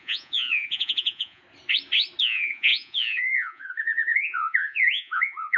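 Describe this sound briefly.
White-rumped shama (murai batu) singing.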